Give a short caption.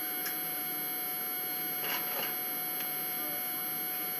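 A metal spoon scooping cookie dough out of a plastic tub, with a few faint scrapes and clicks, over a steady hum and hiss with a thin constant whine.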